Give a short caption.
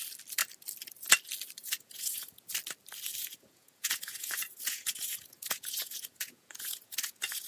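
Cellophane wrappers of Lindor chocolate truffles crinkling as the truffles are handled and dropped into a clear plastic bowl. There are many sharp crackles and ticks of the twisted wrappers.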